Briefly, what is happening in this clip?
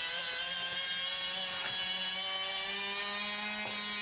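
Tipper drive motor of an RC Mercedes Unimog model whining steadily as it lifts and lowers the tipper bed loaded with about 566 g of stones, without struggling. The pitch creeps slightly upward, with a few clicks along the way.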